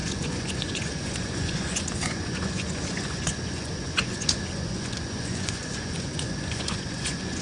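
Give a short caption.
Black feral kitten chewing food, heard as faint, irregular clicks and smacks.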